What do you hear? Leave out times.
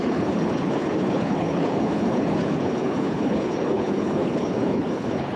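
Freight wagons rolling past close by.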